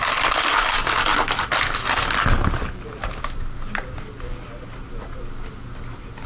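Foil wrapper of a baseball card pack crinkling as it is torn open and pulled off, with a low bump at the end of it. Then a quieter stretch of faint clicks as the stack of cards is handled.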